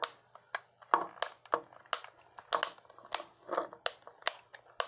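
Plastic Buzz Lightyear action figure being flexed and posed by hand: a quick, irregular run of sharp clicks and creaks from its joints and plastic body.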